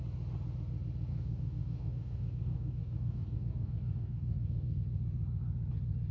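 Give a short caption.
A vehicle engine idling steadily, a low, even rumble.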